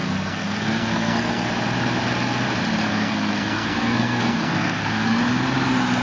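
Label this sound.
SUV engine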